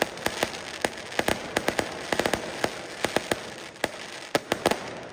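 Aerial fireworks bursting overhead: a quick, irregular run of dozens of sharp bangs over a continuous crackling hiss, with the bangs thinning out near the end.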